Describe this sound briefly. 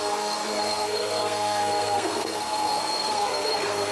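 Bissell PowerForce Helix upright vacuum cleaner running on a hard tile floor, a loud steady motor whine that wavers slightly in pitch as the vacuum is pushed back and forth.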